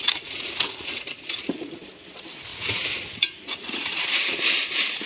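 Rocks and gravel scraped and shuffled with a plastic scoop across the wire mesh of a wooden sifting screen: stones clicking and clinking over a gritty hiss of dirt, growing into a longer stretch of scraping in the second half.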